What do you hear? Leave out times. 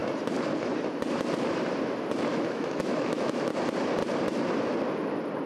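Fireworks display.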